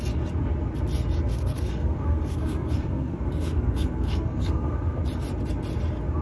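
RazoRock Lupo .95 double-edge safety razor scraping lathered stubble on the chin and neck in a quick series of short strokes.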